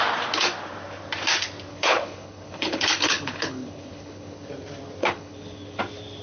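The echo of a rifle shot fading away, then the bolt of a Carcano M38 6.5 mm short rifle being worked by hand: a series of sharp metallic clicks and clacks, with a quick cluster of them about two and a half to three and a half seconds in.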